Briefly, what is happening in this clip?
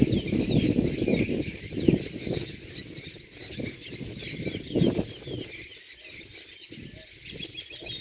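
Several birds chirping and calling throughout, with many short rising and falling whistled notes. A low rumbling noise comes and goes.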